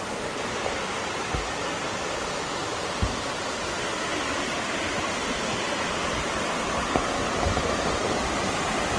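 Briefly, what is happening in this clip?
Mountain stream rushing over boulders.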